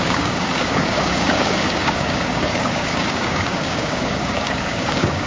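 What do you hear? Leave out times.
Honda 50 HP four-stroke outboard on an aluminium mini tugboat running nearby.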